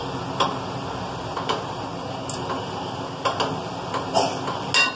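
Cooking oil poured from a plastic jug into an aluminium pot: light scattered ticks over a steady low hiss, the sharpest tick about five seconds in.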